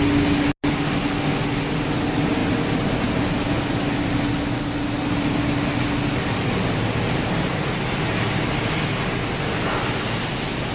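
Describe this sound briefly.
Steady rushing noise of a rigid-plastic washing and recycling line's machinery running.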